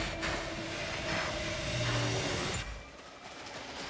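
Film trailer soundtrack: a loud rushing noise mixed with a few held low notes. It drops away sharply about three seconds in.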